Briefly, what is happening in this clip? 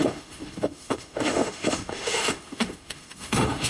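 Pork chops searing in hot oil in a cast-iron skillet.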